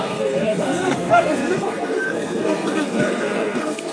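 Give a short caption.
Indistinct chatter: several voices talking and calling at once, none of it clear enough to make out.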